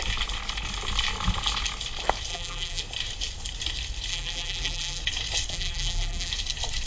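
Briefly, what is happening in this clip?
Underwater ambience picked up by a camera in its waterproof housing: a steady crackle of many fine clicks over low water rumble.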